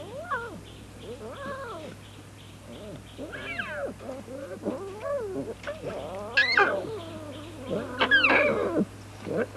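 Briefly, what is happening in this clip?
Lion cubs calling.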